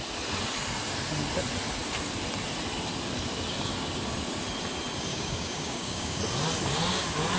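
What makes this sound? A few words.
motor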